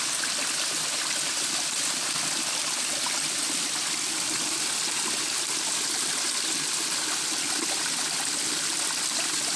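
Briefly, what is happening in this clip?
Small waterfall running low, its thin flow splashing down a layered rock face in a steady hiss.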